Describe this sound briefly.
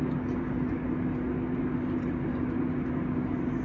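Steady in-flight drone of a jet airliner heard inside the passenger cabin, from its turbofan engines, with a constant low hum running through it.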